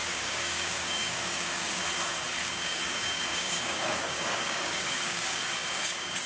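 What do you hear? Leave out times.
Laube Magnum Force high-velocity pet dryer blowing steadily through its hose and nozzle while drying a dog's coat: a constant rush of air with a steady high motor whine.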